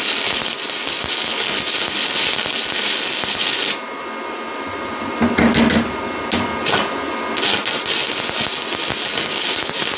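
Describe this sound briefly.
Stick (MMA) welding arc of an Elektrolite inverter burning 3 mm UONI 13/55 electrodes at 160 A, a current the welder finds a bit too high: a steady loud crackle and sizzle.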